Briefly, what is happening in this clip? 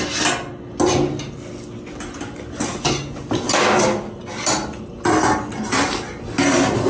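Close-up eating sounds: a run of short, sharp crunchy clicks and crackles from biting and chewing fried food eaten by hand, mixed with small knocks against ceramic plates.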